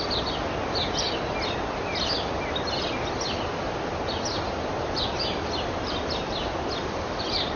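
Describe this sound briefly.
Small birds chirping, many short high notes in quick succession throughout, over a steady rushing background.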